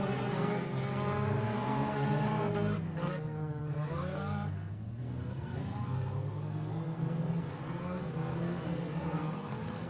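Several figure-8 race cars' engines running hard at once, their notes rising and falling as the cars accelerate and back off.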